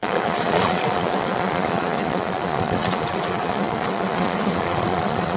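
Small fishing boat's engine running steadily at slow trolling speed, with water washing along the hull.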